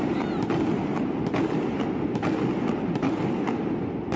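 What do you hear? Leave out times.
Indoor fireworks bursting inside a domed baseball stadium.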